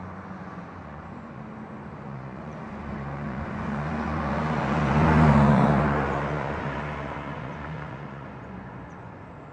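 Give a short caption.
Two vehicles passing by on a road, one after the other, each swelling up and fading away.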